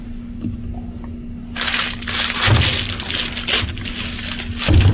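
Plastic wrap crinkling as a wrapped block of clay is handled and moved across a table, starting about a second in, with a dull thud of the clay block about two seconds in.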